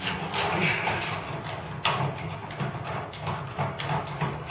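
Screwdriver and metal parts clicking and knocking against an old magnetic fluorescent ballast and the fixture's sheet-metal housing as the ballast is unfastened, in a run of irregular sharp clicks.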